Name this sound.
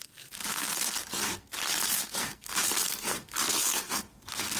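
slime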